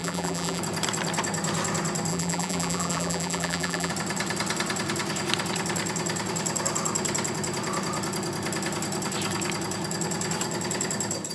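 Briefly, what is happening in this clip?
A sewing machine runs steadily with a fast, even stitching rattle over a constant motor whine.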